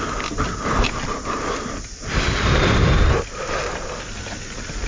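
Mountain bike being ridden down a dirt trail: tyre noise and wind on the action camera's microphone rise and fall in surges, with scattered clicks and rattles from the bike over bumps.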